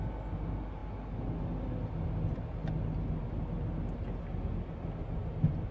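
MAN TGX truck's straight-six diesel engine running at low speed, heard from inside the cab as a steady low hum. A single short knock sounds near the end.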